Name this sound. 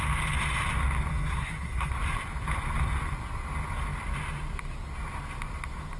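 wind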